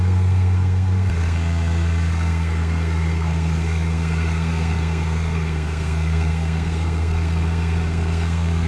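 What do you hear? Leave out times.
Heavy earthmoving machine's diesel engine running steadily.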